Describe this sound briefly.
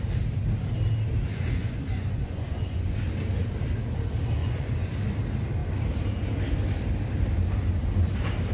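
Double-stack container freight cars rolling steadily past, a continuous low rumble with the wheels clicking and knocking over rail joints.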